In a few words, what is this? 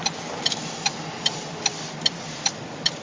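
turn signal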